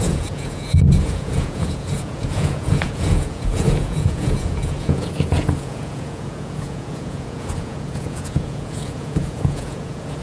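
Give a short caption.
Wooden rolling pin rolling pie dough out on a bamboo cutting board: a low, continuous rubbing and rolling, broken by four dull wooden knocks.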